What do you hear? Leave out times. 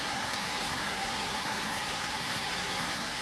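An engine idling steadily, a low running note with a constant high whine above it.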